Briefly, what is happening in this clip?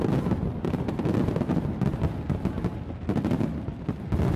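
Dense fireworks barrage: aerial shells and ground-level mines going off in rapid, near-continuous succession, a constant run of bangs and crackle.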